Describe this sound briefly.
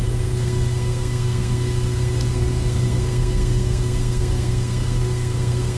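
Desktop PC's cooling fans running under benchmark load.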